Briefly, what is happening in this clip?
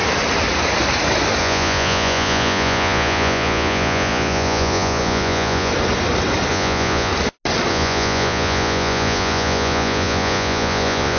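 Steady rush of water pouring through a concrete canal gate and churning into the muddy channel below.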